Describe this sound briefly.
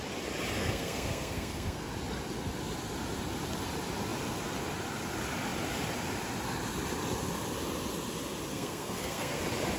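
Surf breaking and washing up a sandy beach: a steady rush of waves that swells and eases now and then.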